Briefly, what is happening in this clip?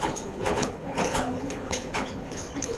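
Light, irregular clicking and clacking of poker chips handled on the table.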